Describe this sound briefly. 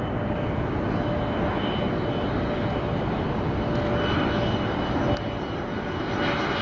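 Turbofan engines of a Bombardier CRJ regional jet on final approach to land: a steady rumble with a mid-pitched hum and a high whine, both slowly falling in pitch as the jet passes.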